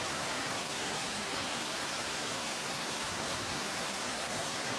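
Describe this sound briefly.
Water of the Golden Waterfall rushing down a wide series of rock terraces.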